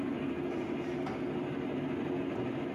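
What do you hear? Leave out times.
Macson 18-inch centre lathe switched on and running with a steady mechanical whir.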